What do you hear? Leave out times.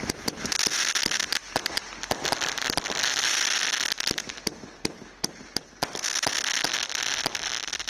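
Fireworks going off on the ground.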